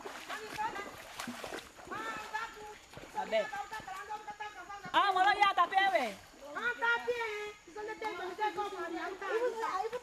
Malobbi, Suriname - women from Mailobbi walking to their fields
women from Mailobbi walking to their fields